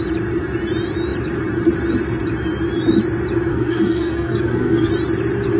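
A songbird singing the same short whistled phrase over and over, about once a second, each phrase sliding up and then dropping, over a steady low hum. A brief knock sounds about two seconds in.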